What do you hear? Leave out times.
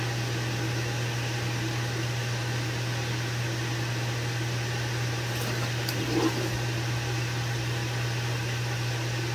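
Steady low electrical hum with a faint even hiss.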